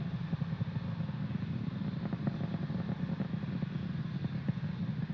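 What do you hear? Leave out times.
Falcon 9 first stage's nine Merlin engines during ascent: a steady low rumble with scattered crackle.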